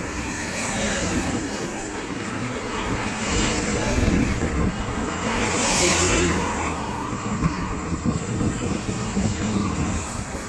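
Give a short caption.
Road traffic on a street.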